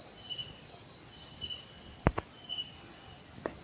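Insects chirping steadily in the background: a high buzz that swells and fades about once a second. Two soft clicks come a little past halfway and near the end.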